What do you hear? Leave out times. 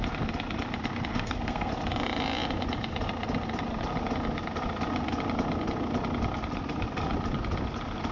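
Two-stroke dirt bike engine running steadily.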